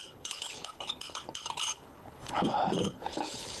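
A metal spoon clinking and scraping against a glass bowl as thick garlic sauce is spooned out: a quick run of sharp clinks in the first two seconds, then duller, softer sounds.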